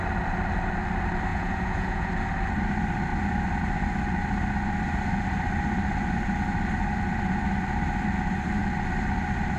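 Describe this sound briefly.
Cruiser motorcycle engine running steadily while riding at road speed.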